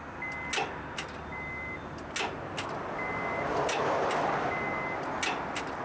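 2009 Honda Civic's open-door chime beeping steadily about once a second while the key is turned, and three loud clunks from the starter as it engages against an engine that will not turn over, which the owner takes for a seized, locked-up engine after it lost its oil.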